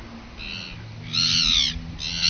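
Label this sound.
gull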